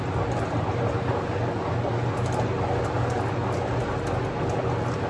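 A canvas spinning fast on a paint spinner: a steady low whirring rumble with scattered faint ticks throughout.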